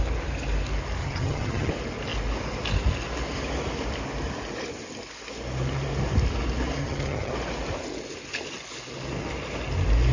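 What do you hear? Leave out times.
Jeep Wrangler Unlimited's engine running as it crawls through a muddy, water-filled ditch, water sloshing and splashing around its tyres.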